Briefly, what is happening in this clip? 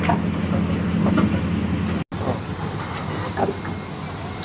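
Heavy diesel machinery, an excavator with a dump truck beside it, running with a steady low engine hum and scattered knocks and clatter of rubble.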